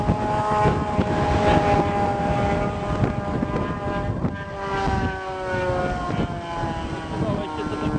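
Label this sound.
model airplane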